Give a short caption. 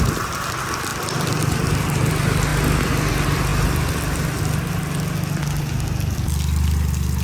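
Mahindra Thar driving on a wet road: the engine runs steadily over a hiss of tyres on wet tarmac.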